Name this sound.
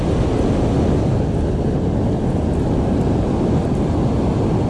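surf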